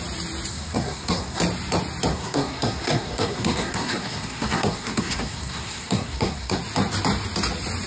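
Metal utensil striking a steel karahi wok in rapid, repeated clangs, about three a second, over a steady hiss.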